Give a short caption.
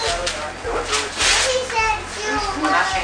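Children's high-pitched voices and playful chatter during play.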